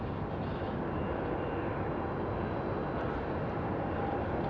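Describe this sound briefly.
Jet airliner engine noise, a steady loud rush.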